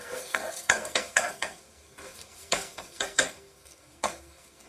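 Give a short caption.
A metal spoon stirring egg and grated cheese inside a slice of bread in a frying pan, clinking and scraping against the pan in a string of irregular taps.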